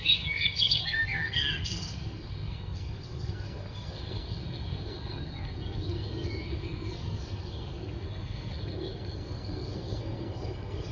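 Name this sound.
bird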